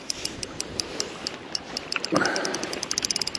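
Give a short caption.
Lake water sloshing and trickling.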